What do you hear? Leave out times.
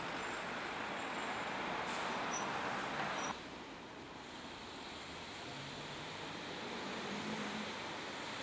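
City street traffic ambience: a steady wash of passing cars, taxis and trucks.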